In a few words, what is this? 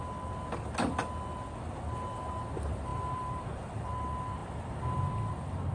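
reversing alarm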